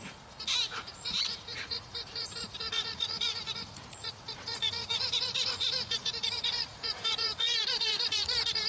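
A greyhound chomping on a rubber football toy, squeaking it over and over in quick, wavering squeaks that come faster and louder toward the end.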